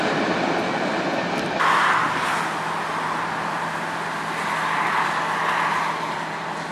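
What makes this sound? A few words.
train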